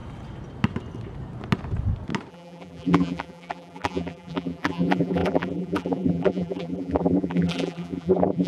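Basketball bouncing on a hard outdoor court: sharp single bounces at irregular intervals, about one a second, with a rougher, muffled noise under them in the second half.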